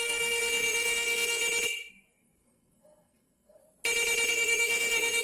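Motorcycle disc horn, wired through an interrupter relay and a relay that feed it straight from the battery, sounding two long blasts of about two seconds each, a steady high-pitched tone. Very loud, boosted by the relay's direct battery supply.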